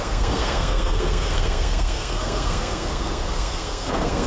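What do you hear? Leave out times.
Wind noise buffeting the microphone over a steady rumble of open water, with a few brief louder gusts.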